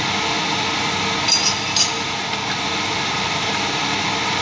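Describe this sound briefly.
A steady mechanical hum and hiss.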